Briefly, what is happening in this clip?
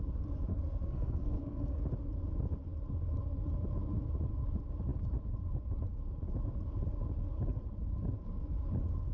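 Wind rushing over the microphone of a bike-mounted action camera at riding speed: a loud, steady rumble with a faint steady tone running through it.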